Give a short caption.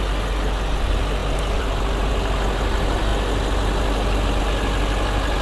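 6.6-litre Duramax LMM V8 diesel idling steadily.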